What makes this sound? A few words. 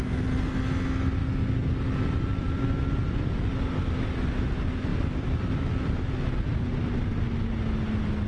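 motorcycle engine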